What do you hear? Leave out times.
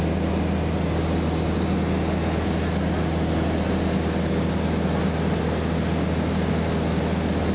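Airplane engine in flight, a loud, steady drone with a low hum, heard from inside the cabin.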